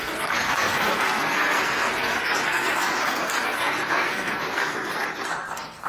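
Audience applauding. It starts suddenly, holds steady, then dies away over the last second or so with a few last claps.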